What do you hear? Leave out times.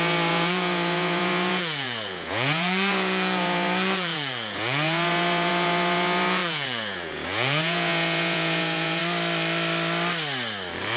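Two-stroke carving chainsaw with a narrow dime-tip bar, cutting into a log at high revs.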